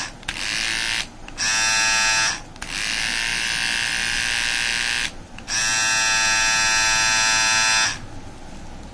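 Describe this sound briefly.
Two Philips beard trimmers, a BT3221 and a QT4011, are switched on and off in turn about a dozen times, each running briefly without cutting hair. One gives a steady whine with many overtones, the other a hissier buzz.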